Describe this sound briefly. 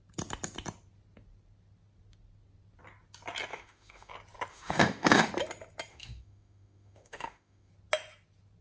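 Small glass nail polish bottles and a plastic lip gloss tube handled by hand, their caps gripped and turned, giving scattered clicks and short rasping scrapes.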